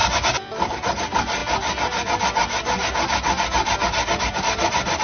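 Daikon (white radish) being grated on a stainless steel grater: a steady rasping of quick, even back-and-forth strokes, with a brief break about half a second in.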